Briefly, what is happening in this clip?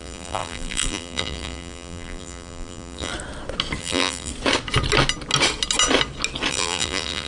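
A person chewing a mouthful of rice wrapped in a pickled perilla leaf close to the microphone.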